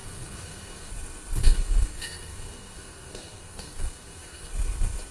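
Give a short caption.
Metal ladle and wok spatula clinking and scraping against a wok, with scattered irregular clicks and a few dull knocks, while kimchi and rice cakes are stirred as their sauce cooks down.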